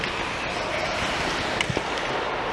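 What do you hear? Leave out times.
Ice hockey play: a steady scraping hiss of skates on the ice with several sharp clacks of sticks and puck.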